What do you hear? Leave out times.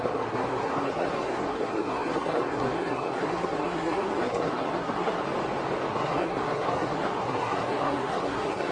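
Suzuki Every kei van with Auto Gear Shift cruising steadily at expressway speed, heard inside the bare rear cargo area. Its 660 cc three-cylinder engine hums evenly under road and wind noise, with no gear change.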